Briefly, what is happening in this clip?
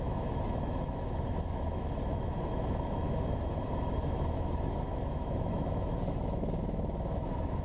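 Helicopter engine and rotor noise heard from inside the cabin.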